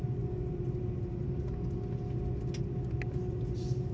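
Steady low rumble in the cabin of an Airbus A330-200 taxiing on its jet engines, with a steady hum over it and a few faint clicks about three seconds in.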